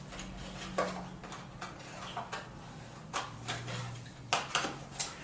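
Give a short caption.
Handling noise: scattered light clicks and knocks as a box and a plastic coffee canister are moved and set down.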